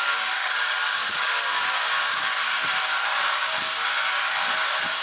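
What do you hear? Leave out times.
Small electric belt grinder running steadily with a sword's edge held against its 800-grit belt: a continuous whirring grind over the motor's hum, at the fine polishing stage of sharpening.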